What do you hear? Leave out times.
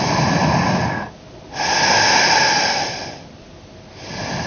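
Woman's slow, steady yoga breathing.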